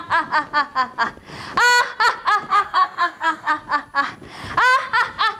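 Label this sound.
laughter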